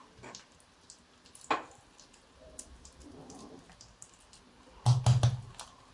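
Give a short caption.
Soft clicks and taps of hands rolling up and pressing a strip of msemen dough on a countertop.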